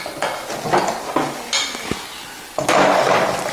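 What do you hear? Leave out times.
Intermittent light clicks and scrapes of small metal hardware: stainless screws and square nuts being fitted and turned with a screwdriver into a thin aluminium plate.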